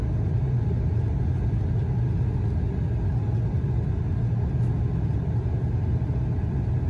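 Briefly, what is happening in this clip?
Embraer E175's GE CF34 turbofan engines at takeoff thrust, heard from inside the cabin over the wing: a loud, steady, deep rumble as the jet accelerates down the runway and climbs out.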